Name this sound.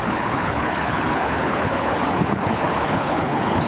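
road traffic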